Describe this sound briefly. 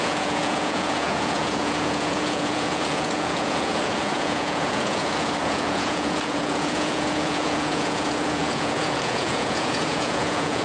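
Chairlift station machinery running: a steady mechanical drone with a constant hum.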